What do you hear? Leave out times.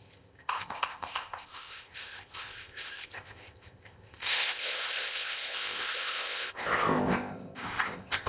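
A run of kitchen food-preparation noises.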